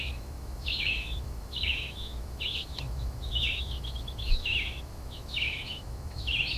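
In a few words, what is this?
bird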